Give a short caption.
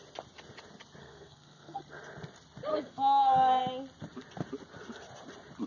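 Hoofbeats of a horse trotting and cantering loose over a dirt paddock, irregular dull strikes throughout.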